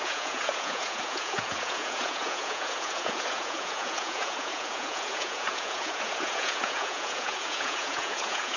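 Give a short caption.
Shallow rocky stream running steadily over stones, with water babbling and rushing.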